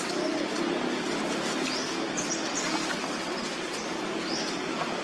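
Steady outdoor background hiss with a few short, high rising chirps about two to three seconds in and again near the end, and faint clicks.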